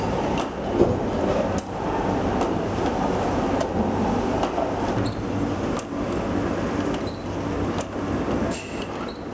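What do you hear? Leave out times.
Steady machine hum and rumble of a metal workshop, with scattered light metallic clinks and knocks from parts being handled.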